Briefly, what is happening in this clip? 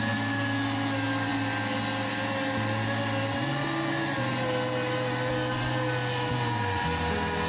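Electric car polisher with a foam pad running steadily under load, buffing polishing compound into fresh paint on a car panel. It makes a steady motor whine whose pitch wavers slightly as it is pressed and moved.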